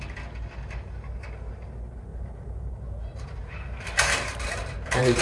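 Hand wire strippers working on a light fixture's wires: faint clicks and scraping as the insulation is stripped, with a short louder scrape about three and a half seconds in, over a low steady hum.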